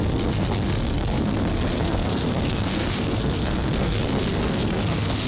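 Loud, steady noise of a Mekong slow boat under way: its engine running with water rushing and churning along the hull, and wind buffeting the microphone.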